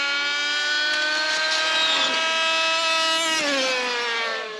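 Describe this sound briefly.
Brushless electric R/C car's motor and drivetrain whine, rising in pitch as it accelerates hard, holding at speed.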